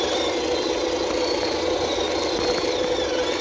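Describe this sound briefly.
Scale RC truck's electric motor and geared drivetrain whining under a steady lower drone, the whine wandering up and down in pitch with the throttle.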